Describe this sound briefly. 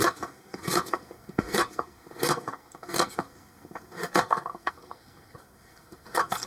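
A plastic bag crinkling and rustling as raw beef is shaken in it with flour.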